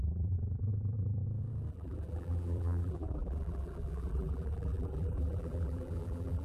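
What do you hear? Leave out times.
Kawasaki Ninja 650's parallel-twin engine through an Arrow aftermarket exhaust.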